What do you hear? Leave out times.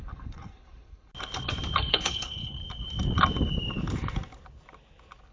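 Handling and movement noise from a body-worn camera as it swings toward the ground: low rustling with many sharp clicks.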